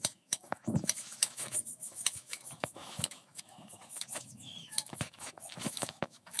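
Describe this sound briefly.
Hand shears (large red-handled scissors) snipping through a sheep's fleece during hand shearing.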